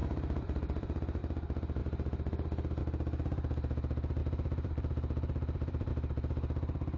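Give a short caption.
Suzuki LT-R450 quad's single-cylinder four-stroke engine running at a steady idle through a full Yoshimura RS-5 exhaust, loud and close, with no revving.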